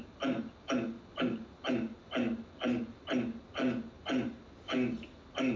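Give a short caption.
Kapalabhati breathing.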